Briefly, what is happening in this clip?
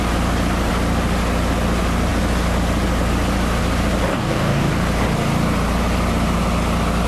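Esteban multi-purpose chopper-shredder running steadily with a low hum while shredding paper (books and bank notes).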